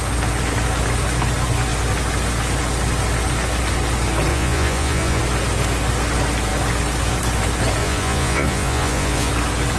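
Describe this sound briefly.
Bamboo shoots simmering in broth in a frying pan on a gas stove: a steady bubbling hiss.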